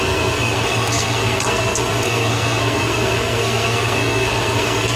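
Steady background hum with a faint high whine. About one to two seconds in come a few faint light clicks of a small metal pin and spring being worked into an opened fishing reel.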